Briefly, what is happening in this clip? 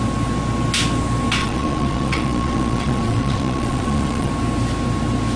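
Steady low background hum with a thin high whine, broken by a few light clicks.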